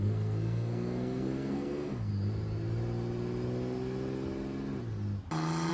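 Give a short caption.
Mercedes OM606 turbo-diesel inline-six in a drag car accelerating through upshifts of its 722.6 automatic, heard from inside the cabin.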